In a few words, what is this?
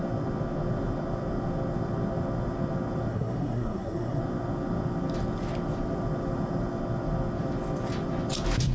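handling noise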